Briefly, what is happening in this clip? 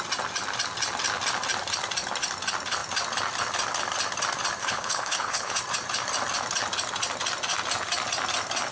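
Handmade model dual-power electric engine running on 12 V DC, its coil motors turning the flywheel, reduction gear and propeller shaft.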